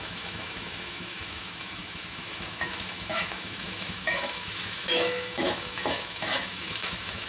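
Sliced button mushrooms and chopped vegetables sizzling in hot oil in a wok on high flame. From about two and a half seconds in, a slotted metal spatula stirs and scrapes against the wok in a run of clacks, loudest about four and a half seconds in.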